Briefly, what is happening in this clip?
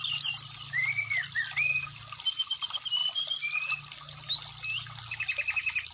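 Brown-chested jungle flycatcher (SRDC) singing a long, varied stream of quick chirps, rattling trills and slurred whistled phrases, over the steady trickle of a shallow stream.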